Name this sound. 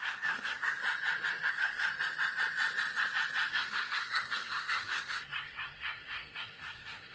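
model steam locomotive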